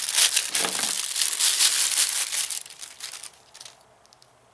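Clear plastic wrapping crinkling and rustling as it is pulled off a small device by hand; the crinkling dies away about three seconds in.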